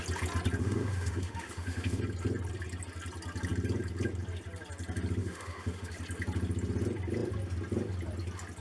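Water pouring and splashing into a freshwater aquarium: a loud, steady gurgling rush that swells and dips.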